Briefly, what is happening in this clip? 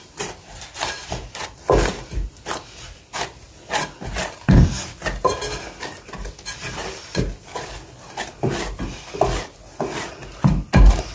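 Hands kneading soft yeast dough in a bowl: irregular squishing and rubbing as the dough is pushed and folded, with a few louder dull thumps.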